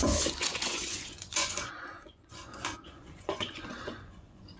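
Handling noise of a steel tape measure and pine battens: a scraping, rattling rush in the first second as the tape is laid along the timber, then three light clicks and taps.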